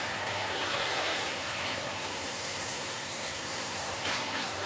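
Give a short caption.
A few light knocks and clicks of a plastic bottle being handled.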